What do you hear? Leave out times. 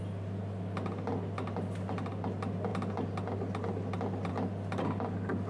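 Metal utensil stirring a thick soup in a stainless steel pot, giving light, irregular clicks as it knocks against the pot's side.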